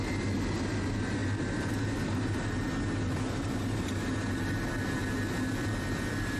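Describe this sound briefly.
MiG-31BM's twin jet engines running as the jet rolls along the runway, heard inside the cockpit.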